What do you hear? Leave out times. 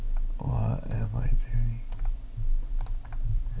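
Computer mouse clicks: a dozen or so single sharp clicks, irregularly spaced, as text is selected and colours are picked from a menu.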